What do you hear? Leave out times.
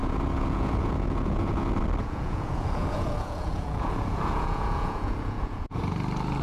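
Suzuki DRZ400SM single-cylinder four-stroke engine running at road speed, with wind noise on the helmet microphone.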